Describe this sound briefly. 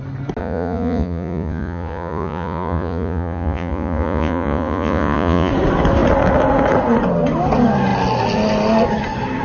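Drift cars' engines revving in repeated rising and falling sweeps as the cars slide sideways in tandem, with tyres screeching under the engine noise.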